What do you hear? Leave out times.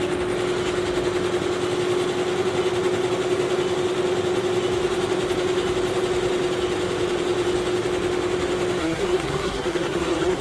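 Commercial multi-needle embroidery machines running and stitching.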